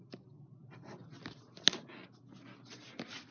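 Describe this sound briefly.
Handling noise of a phone camera being moved about: scattered rubbing and scraping with a few sharp clicks.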